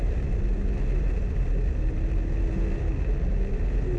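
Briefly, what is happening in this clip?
Heavy rain drumming on a small car while it drives, heard inside the cabin of a Suzuki S-Presso, over steady road rumble. The engine's hum shifts up and down in pitch as the car moves.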